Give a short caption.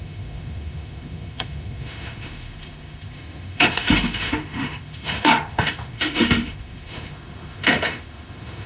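Irregular knocks, clicks and clatter of things being handled: a few sharp knocks early on.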